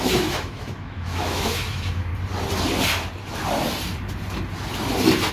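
Rubber floor squeegee pushed across a soaked rug, squeezing water out of the pile: about five wet swishing scrapes, roughly one a second.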